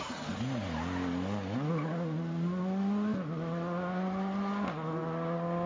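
Skoda Fabia R5 rally car's turbocharged four-cylinder engine, its revs rising and falling as the car slides through a loose, dusty corner. It then accelerates hard away, pitch climbing, with two upshifts about three and a half and five seconds in.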